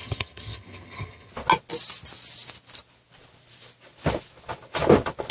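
Handling noise: scattered light clicks and taps of small objects being moved about, the sharpest about one and a half seconds in and near the end, over a faint low hum.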